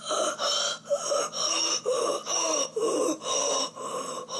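A person's voice making a rapid run of short, breathy gasps, about two a second.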